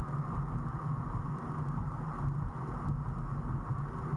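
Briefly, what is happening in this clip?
Steady low rumble of road and engine noise inside a car's cabin, driving at about 30–35 mph.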